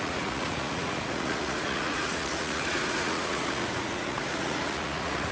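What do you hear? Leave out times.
Steady road traffic noise with indistinct voices mixed in.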